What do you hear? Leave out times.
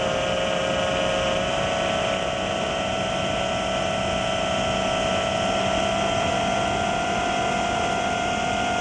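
A 5-inch FPV quadcopter's four 2307 2400kv brushless motors and propellers whining steadily, heard from the camera mounted on the drone, over wind rush.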